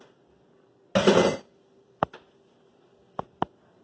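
A loud clatter about a second in, then a metal spoon clinking sharply against a glass mixing bowl four times while it stirs melted butter into graham cracker crumbs.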